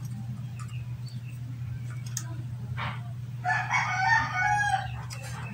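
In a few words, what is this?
rooster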